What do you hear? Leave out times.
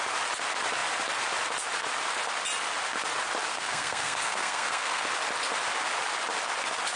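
Heavy rain falling on a tent's fabric: a steady hiss with scattered sharp ticks of single drops.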